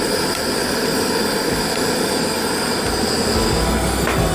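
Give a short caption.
Coffee beans cracking inside a ceramic hand roaster.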